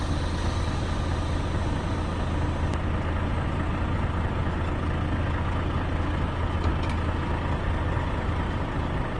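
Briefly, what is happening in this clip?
Heavy truck running with a steady low drone.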